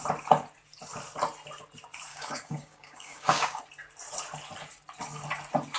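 Wet squelching and squishing of a hand kneading raw chicken livers in an oily salt-and-turmeric marinade in a stainless steel bowl, in irregular bursts.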